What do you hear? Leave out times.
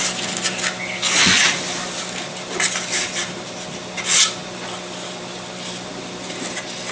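Light clicks, taps and clatter of thin laser-cut balsa and plywood model-aircraft parts being handled and set down on a worktable.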